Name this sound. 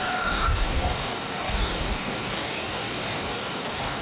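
outdoor ambience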